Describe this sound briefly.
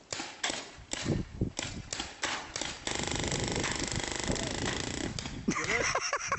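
Paintball fire.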